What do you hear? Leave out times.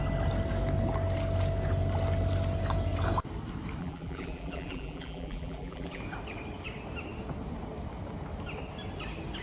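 Kayak paddling on a calm river: faint paddle splashes and drips over a quiet outdoor background, with scattered faint short chirps.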